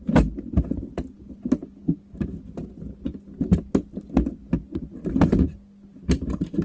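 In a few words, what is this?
handling noise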